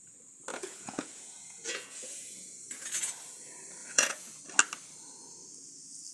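Metal spoon scraping and knocking in a plastic bucket while scooping out the top layer of fermented flour dough, in irregular strokes. A sharp knock about four and a half seconds in is the loudest.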